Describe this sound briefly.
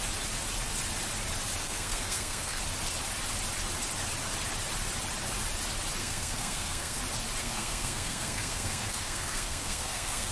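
Steady rain falling, an even continuous hiss that holds at the same level throughout.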